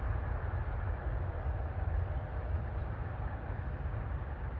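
Jet airliner engines running with a steady, even rumble that neither rises nor fades.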